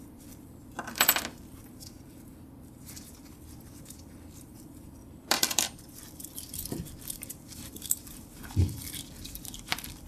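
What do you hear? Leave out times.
Metal watch parts, the stainless case, bezel and bracelet, clinking and jangling as they are handled and dried in a microfiber towel, with the cloth rubbing.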